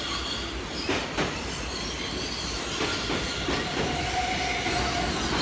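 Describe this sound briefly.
R160 subway train on the New York Q express running through the station without stopping: a steady rail rumble with paired clacks as the wheels cross rail joints.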